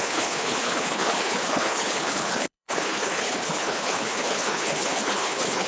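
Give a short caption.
Steady, even rainfall.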